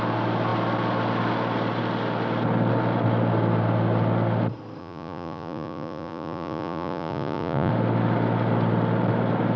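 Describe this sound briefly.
Car engines running steadily at highway speed.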